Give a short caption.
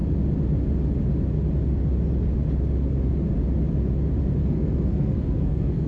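Cabin noise inside an Airbus A319-100 airliner: a steady low rumble with no change in level.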